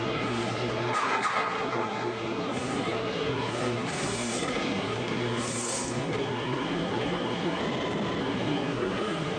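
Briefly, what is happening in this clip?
New Bombardier R179 subway train running past on the rails, a steady loud rumble of wheels on track.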